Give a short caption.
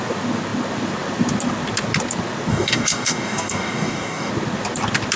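Scattered clicks of a computer keyboard and mouse, a few keystrokes at a time in short clusters, as AutoCAD commands are typed and points picked.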